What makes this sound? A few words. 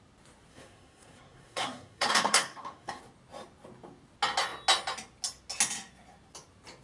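welder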